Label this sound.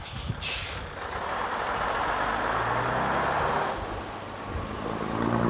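bus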